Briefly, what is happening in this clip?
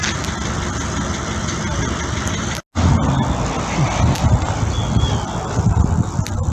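Steady outdoor rumble with wind buffeting a handheld camera's microphone.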